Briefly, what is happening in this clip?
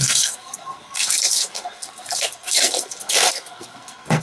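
Foil trading-card pack wrappers being crinkled and torn open by hand, in irregular bursts of crackling with sharp clicks.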